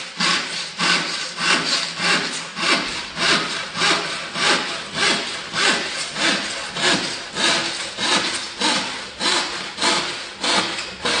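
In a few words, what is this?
handsaw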